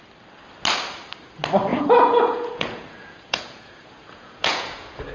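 Sharp slaps struck in a finger-hitting game: about six sudden cracks at uneven intervals, the loudest about half a second in, with faint voices between them.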